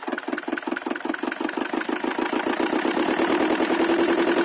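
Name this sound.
diesel engine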